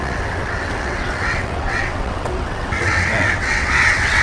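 Crows cawing: a couple of single caws, then several crows calling over one another almost continuously from about three seconds in.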